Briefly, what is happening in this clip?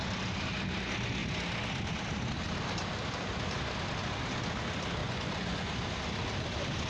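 A procession of vintage tractors, among them grey Ferguson and red Massey Ferguson tractors, driving past with their engines running steadily.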